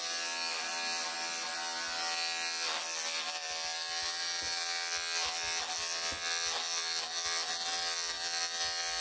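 Wahl cordless electric pet clippers running with a steady buzz, shearing a matted, pelted coat off a Persian cat; the sound gets a little louder about three seconds in.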